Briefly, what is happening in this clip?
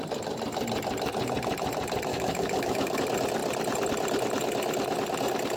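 Brother PE800 embroidery machine stitching a dense fill, a fast, steady rattle of needle strokes. A faint high whine comes and goes over it.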